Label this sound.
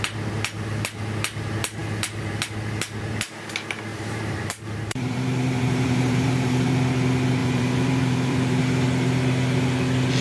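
hammer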